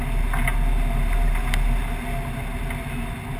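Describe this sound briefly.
Steady rush of air over a tandem hang glider in flight, buffeting the wing-mounted camera.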